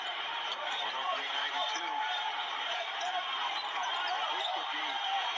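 Steady crowd noise in a basketball arena, with a ball bouncing on the court and voices mixed in underneath.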